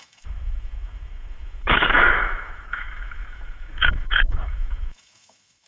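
A single shotgun shot about one and a half seconds in, with a ringing echo through the woods, followed a couple of seconds later by two sharp loud clacks about a third of a second apart. A low steady rumble runs under it and cuts off suddenly.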